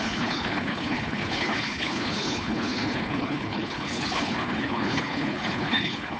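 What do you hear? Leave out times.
Freight cars rolling past at close range: steel wheels on rail, clacking over the rail joints, with some wheel squeal.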